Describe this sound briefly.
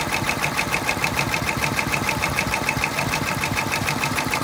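Brother 10-needle embroidery machine stitching out a patch, a rapid steady chatter of the needle.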